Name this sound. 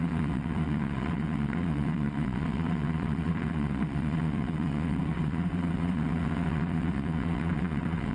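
airplane engine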